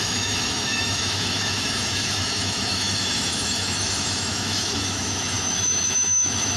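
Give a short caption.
A long freight train rolling past at a distance, its wheels running steadily over the rails.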